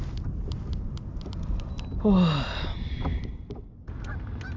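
Geese honking: one loud, falling honk about two seconds in, then a run of short, quick calls from several birds near the end. A steady low rumble and scattered light ticks run underneath.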